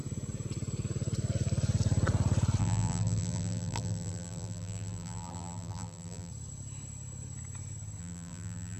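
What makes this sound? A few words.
engine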